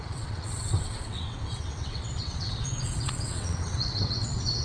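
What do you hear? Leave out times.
Small songbirds chirping and singing.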